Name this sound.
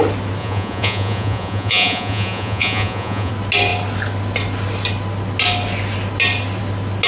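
cooking pot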